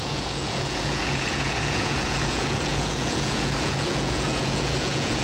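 River steamboat under way: a steady rushing noise of the boat's run through the water, with an even, fast low pulsing from its engine underneath.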